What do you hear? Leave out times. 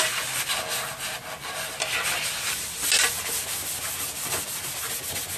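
An acetone-dampened paper towel rubbing faintly over the sanded wooden body of a mandolin, with a few light knocks.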